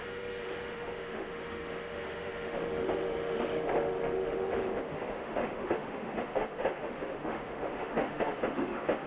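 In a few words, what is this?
train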